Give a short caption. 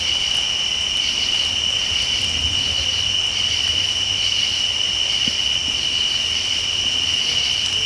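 Late-summer night insect chorus.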